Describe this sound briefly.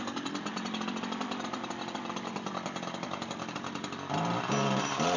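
Echo CS-3510 two-stroke gas chainsaw running at high revs while cutting into the trunk of a dead tree. Its engine pitch rises and sags several times as it is throttled up and bites into the wood.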